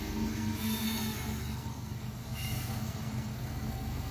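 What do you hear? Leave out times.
Freight train rolling past with wheels squealing on the last cars.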